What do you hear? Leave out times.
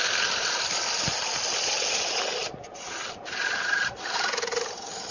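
A turning tool cuts a spinning wooden blank on a wood lathe: a continuous scraping hiss as shavings peel off. It drops out briefly several times when the tool eases off the wood.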